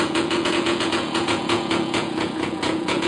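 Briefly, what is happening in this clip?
Monark M400 motorcycle engine running loud and steady without working mufflers, a rapid open-exhaust pulse throughout.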